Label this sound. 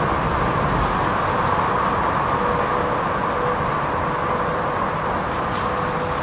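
commuter train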